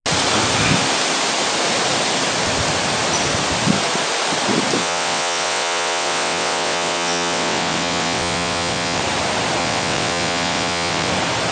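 Steady, even background hiss with no clear source, with a few soft bumps about a half, three and a half and four and a half seconds in.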